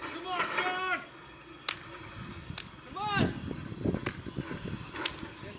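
Plate-loaded push sled grinding along asphalt as it is driven, with sharp knocks about once a second in the second half. Loud shouts of encouragement come about a second in and again near the middle.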